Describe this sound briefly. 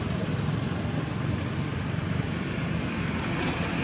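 Steady low rumbling outdoor noise from motorbike traffic.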